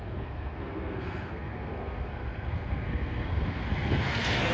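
Jet airliner engine noise, a steady rush over a low rumble, growing louder about four seconds in as the plane comes nearer.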